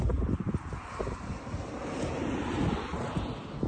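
Wind buffeting a phone microphone: an uneven low rumble with irregular gusty thumps.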